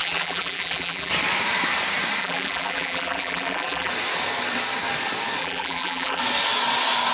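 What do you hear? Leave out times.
H0-scale Liliput Stadler KISS model train running on its track, a steady rushing mechanical noise from its wheels and motor mixed with the running sound played by its ESU sound decoder.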